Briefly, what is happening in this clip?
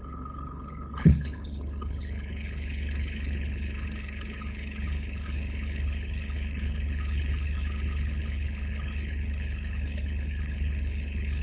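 Inside a car with the engine running: a steady low rumble.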